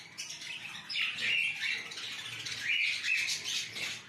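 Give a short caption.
A flock of budgerigars chattering with many short chirps and squawks.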